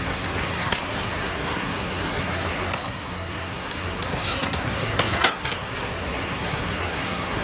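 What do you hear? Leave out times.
Steady rushing of a nearby river, with scattered sharp crackles and pops from a wood bonfire.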